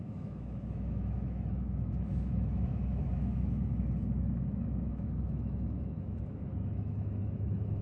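Chevrolet Silverado pickup heard from inside the cab while driving at low speed: a steady low engine and road rumble.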